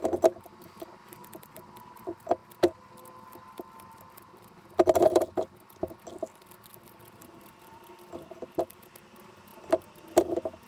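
Scissors snipping through soft plastic fishing lures in bursts of quick cuts, with the pieces dropping into a glass measuring cup. The busiest bursts come about halfway through and near the end.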